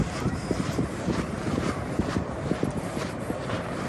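Wind buffeting the microphone: irregular low thumps over a steady outdoor hiss.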